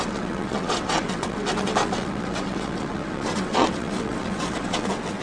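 Painting knife scraping and spreading thick oil paint on a stretched canvas in a run of short, irregular strokes, over a steady low hum.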